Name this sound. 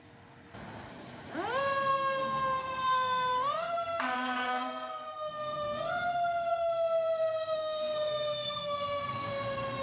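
fire truck siren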